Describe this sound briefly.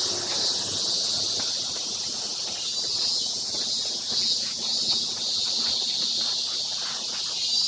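A chorus of summer cicadas buzzing steadily in a high, pulsing drone.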